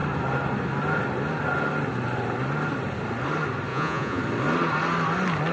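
Two-stroke engine of a 1998 Kawasaki SXi Pro stand-up jet ski running under way over a steady rush of water. Its pitch wobbles up and down in quick swings in the last couple of seconds as the throttle and the hull's bouncing load it and unload it.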